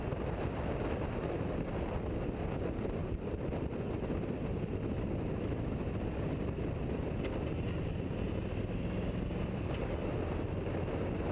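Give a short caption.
Motorcycle running steadily at road speed, its engine drone mixed with a steady wind rumble on a bike-mounted camera.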